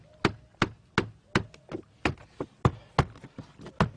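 A hammer striking a wooden block to drive the wooden ribs into a birch-bark canoe hull. It makes a steady run of sharp wooden knocks, about three a second.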